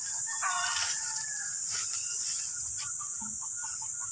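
A chicken clucking in short calls, the clearest about a second in, over a steady high-pitched hiss.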